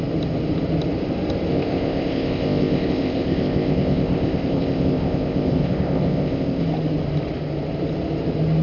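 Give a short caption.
Jeep TJ's engine running steadily as it drives along a dirt trail, its pitch rising and falling with the throttle, over a rumble of tyres and jolting.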